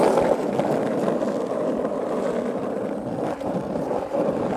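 Skateboard wheels rolling steadily over pavement, a continuous rumble.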